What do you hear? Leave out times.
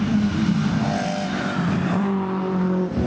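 Rally hatchback engines revving hard, the pitch climbing and falling again and again as the cars accelerate and lift for corners, at times two engines heard at once, with tyres squealing.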